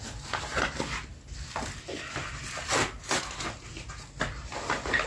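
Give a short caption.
A yellow padded mailer envelope being torn open and handled: irregular rustling, crinkling and tearing of paper and plastic packaging, in short uneven spells with brief pauses between.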